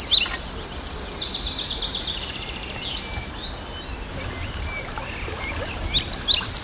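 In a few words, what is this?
songbird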